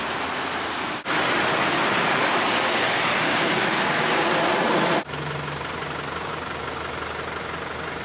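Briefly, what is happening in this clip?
Street traffic on a rain-wet road: a steady hiss of tyres on wet asphalt.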